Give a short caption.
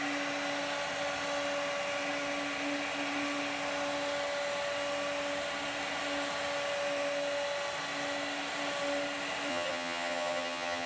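3 kW high-speed electric spindle on a CNC router spinning up.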